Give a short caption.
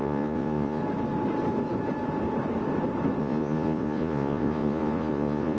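A works drezine (motorised rail inspection trolley) running along the track: a steady mix of engine noise and wheels rolling on the rails, with a faint high whine held throughout.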